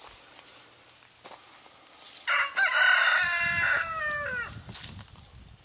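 A rooster crowing once, loudly, starting nearly two and a half seconds in and lasting about two seconds, with the call dropping in pitch at the end.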